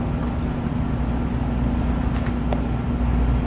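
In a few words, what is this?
gravel rustle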